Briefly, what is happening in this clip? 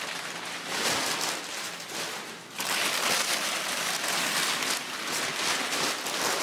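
Crumpled brown packing paper and bubble wrap rustling and crinkling continuously as a hand rummages through them in a cardboard box, in uneven surges.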